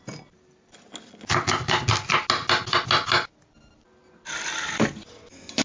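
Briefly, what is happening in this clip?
Kitchen food-prep sounds: quick clicks and taps of dishes, utensils and containers, broken by several short spells of running or pouring water, with brief pauses in between.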